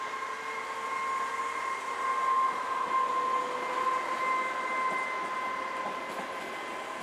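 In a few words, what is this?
diesel railcar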